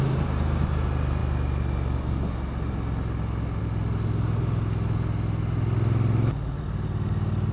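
Triumph Street Twin 900's parallel-twin engine running steadily under way, heard from the rider's position. Its sound drops abruptly about six seconds in, then carries on steadily.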